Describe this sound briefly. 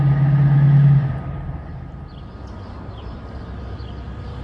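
Electric passenger train approaching on the Northeast Corridor.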